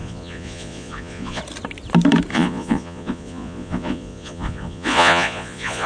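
A few sharp clicks about two seconds in, then shallow muddy water sloshing and splashing as metal tongs are dipped into it in the last couple of seconds.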